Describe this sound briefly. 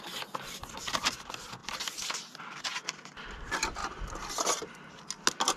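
Irregular rustling, crinkling and scraping of a line worker's clothing and gear as he works close against a wooden utility pole, with scattered sharp clicks and knocks.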